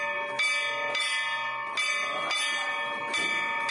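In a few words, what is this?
gong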